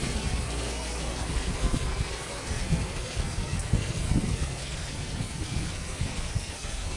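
Floodwater rushing down a flooded street: a steady, loud rush of water noise, with a few short low thuds.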